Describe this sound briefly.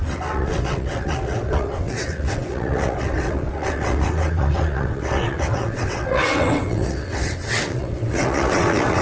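Yellow colored pencil scratching across paper in quick repeated shading strokes.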